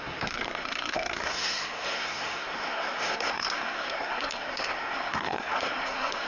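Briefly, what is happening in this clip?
Rustling of a nylon down jacket and tent fabric as someone moves about in a tent, with scattered sharp clicks and knocks of gear being handled.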